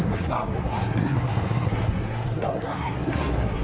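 Steady low rumble of a motor vehicle's engine running, with snatches of people talking.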